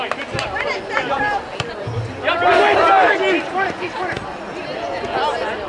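Distant voices of people on and around a soccer field calling out, the loudest stretch about three seconds in, with a few faint knocks scattered through.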